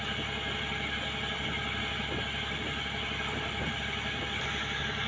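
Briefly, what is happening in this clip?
A ship's engine running with a steady drone while under way, mixed with wind blowing across the microphone.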